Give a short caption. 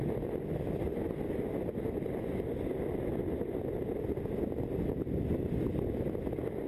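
BMW K1600GT motorcycle's inline-six engine running at a steady road pace, with wind rushing over the microphone. The engine note rises slightly a few times as the rider accelerates.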